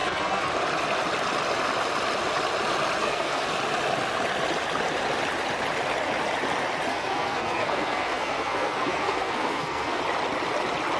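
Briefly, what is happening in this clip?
Shallow creek running over stones: a steady rush of flowing water.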